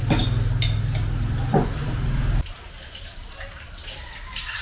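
A metal spoon clinking against small jars and a mug on a table: a few sharp clinks in the first two seconds, the loudest just before the two-second mark. A steady low hum underneath stops suddenly about two and a half seconds in.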